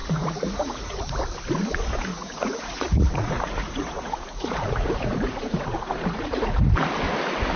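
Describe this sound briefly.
Kayak paddling on a river: quiet paddle splashes and small knocks.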